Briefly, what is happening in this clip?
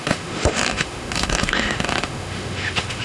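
Cards and paper being handled: soft scattered rustles and light clicks.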